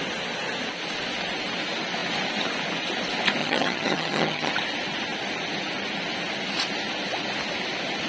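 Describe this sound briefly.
Shallow stream water running steadily over stones, with hands splashing in the water.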